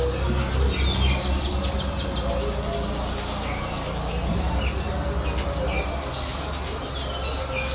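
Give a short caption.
Steady high-pitched drone of insects.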